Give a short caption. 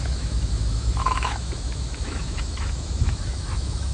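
Steady high buzzing of insects in a summer grass field, over a steady low rumble, with scattered light clicks and rustles as someone moves about and sits down in a camp chair.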